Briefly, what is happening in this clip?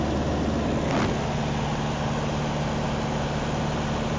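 Luscombe light plane's engine and propeller droning steadily in cruise flight, heard from inside the cabin.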